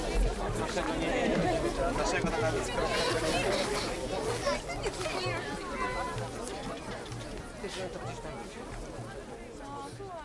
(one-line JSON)
{"title": "Kraków, Zakrzówek", "date": "2011-06-05 17:30:00", "description": "Modraszkowy Zlot na Zakrzówku / environmental protest against developing one of the most beautiful green areas in Kraków into a gated community for 6000 inhabitants.", "latitude": "50.04", "longitude": "19.90", "altitude": "227", "timezone": "Europe/Warsaw"}